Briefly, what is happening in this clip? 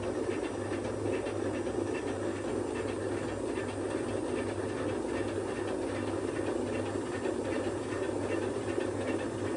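Dyson washing machine on a spin.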